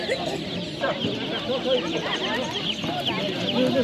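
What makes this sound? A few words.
chicks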